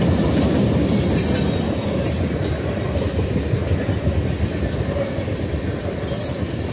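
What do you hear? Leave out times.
Freight train boxcars rolling past close by: a steady rumble of steel wheels on rail.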